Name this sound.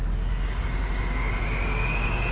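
crane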